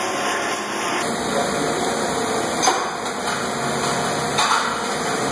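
Steady hissing garage background noise with a few light clicks, as a brake rotor is handled on its hub.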